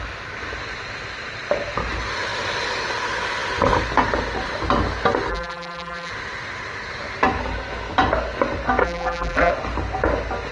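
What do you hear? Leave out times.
Diced carrots and onion sweating in oil in a stainless steel pot, sizzling steadily.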